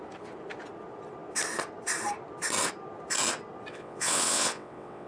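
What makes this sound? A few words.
MIG welder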